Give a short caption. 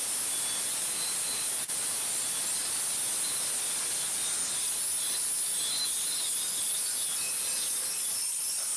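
Angle grinder grinding the cut edges of a steel propane tank smooth, loud and steady.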